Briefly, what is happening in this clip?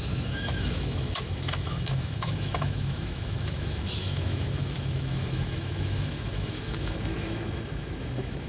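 A few sharp clicks from the spring clips on the Toyota Avanza's plastic air filter housing as they are unlatched by hand, over a steady low engine rumble.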